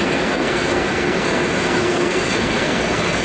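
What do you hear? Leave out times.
Freight cars rolling past: a steady rumble of steel wheels on rail, with brief high-pitched wheel squeals.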